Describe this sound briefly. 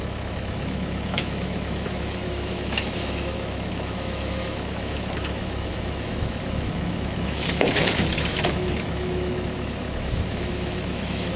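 Kubota mini excavator's diesel engine running steadily, with a hydraulic whine that comes and goes as the arm and bucket work.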